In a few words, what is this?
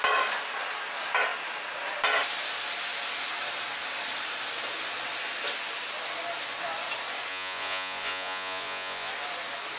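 frying oil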